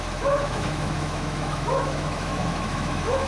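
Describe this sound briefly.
Side-loading garbage truck's diesel engine running steadily as it works along the street.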